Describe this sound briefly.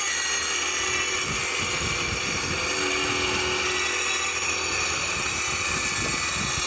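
Electric power saw running steadily through a wooden board for a long straight cut, its motor whine wavering slightly under load.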